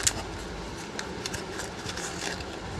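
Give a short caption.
A few light clicks and rustles as a small packet of new mixer-grinder carbon brushes is handled and opened, over a steady low background hum.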